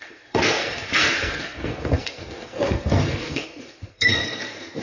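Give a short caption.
Irregular knocks, scrapes and clatter of tools and tile materials being handled.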